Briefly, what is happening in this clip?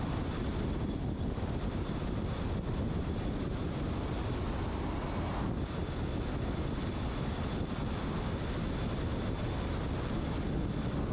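A vehicle driving fast along a gravel road: steady tyre and road noise mixed with heavy wind buffeting on the microphone, and a faint steady high whine.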